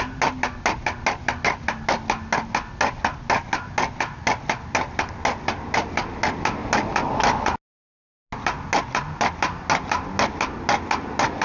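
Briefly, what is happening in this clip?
Pogo stick bouncing on asphalt.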